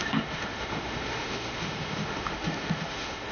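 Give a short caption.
Black plastic bin bag rustling and crinkling as it is pulled off a small metal safe just out of the water.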